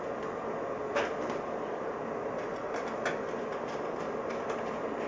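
Steady running hiss of an electric space heater's fan, with a couple of sharp clicks and a few light ticks from handling the wingtip parts as one is fitted to the wing.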